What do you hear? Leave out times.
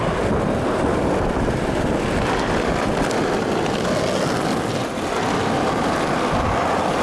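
Board wheels rolling fast down an asphalt road: a loud, steady rolling rumble.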